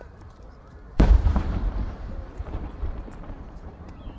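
An aerial firework shell bursting: one loud boom about a second in, followed by a low rumbling echo that fades over a second or two, with faint crackles after it.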